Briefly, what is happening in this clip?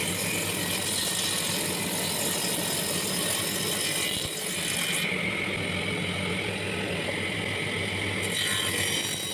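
Homemade table saw running: a 1 HP electric motor turning a circular saw blade's shaft by V-belt.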